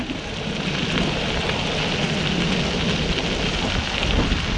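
Steady rushing noise of a dog-pulled kick scooter running fast along a concrete trail: wind on the microphone mixed with the wheels rumbling over the pavement.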